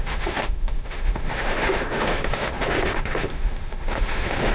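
Sheets of paper rustling as they are handled and sorted by hand: a string of short, soft rustles and taps.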